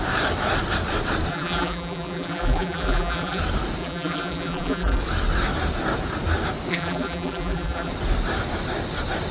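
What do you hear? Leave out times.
A stick of dry drawing medium scribbling on sketchbook paper.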